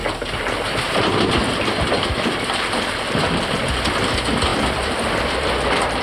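Granite rocks tipped from a wheel loader's bucket clattering and rattling into a Hardox steel tipping-trailer body, with the loader's engine running underneath. The clatter is loudest about a second in.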